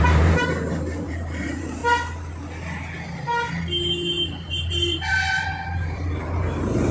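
Road traffic: vehicle horns tooting, short toots at the start, about two seconds in and about three and a half seconds in, then a longer toot in a different pitch, over a steady low engine rumble.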